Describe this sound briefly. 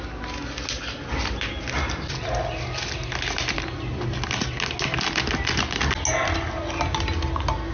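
A steel spoon clinking and scraping against a ceramic bowl in clusters of light taps, stirring instant soup powder into water.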